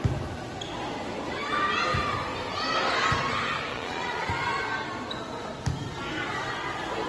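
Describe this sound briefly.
A volleyball being struck during a rally.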